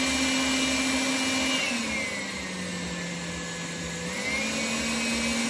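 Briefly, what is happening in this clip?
Makita CL108FD 10.8 V cordless stick vacuum running, its motor hum and whine shifting up and down in pitch several times as the power-mode button is switched between the standard, strong and powerful settings. A couple of sharp clicks come late on.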